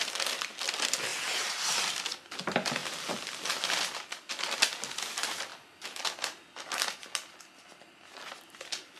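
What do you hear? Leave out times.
Paper wrapping crinkling and rustling as a lace dress is unwrapped from it and drawn out of a paper shopping bag.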